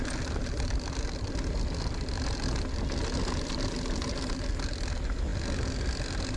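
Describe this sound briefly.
Mountain bike riding down a dirt trail.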